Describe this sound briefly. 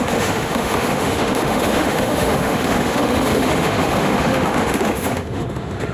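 Radio-controlled scale crawler driving over loose gravel and rocky dirt.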